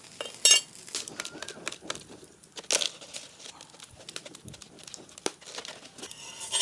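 Wood-and-charcoal cooking fire crackling, with scattered sharp pops and a denser run of crackle near the end.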